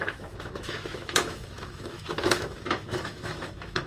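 Paper rustling and crinkling as a large folded poster insert from a vinyl record is handled and opened out, with sharp crackles about one and a half seconds in and again about halfway through.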